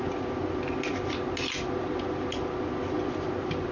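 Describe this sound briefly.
Small parts of a Tokyo Marui Hi-Capa gas blowback pistol clicking, clinking and scraping as the barrel and slide are handled and fitted together, in scattered irregular clicks with a few short scrapes, over a steady background hum.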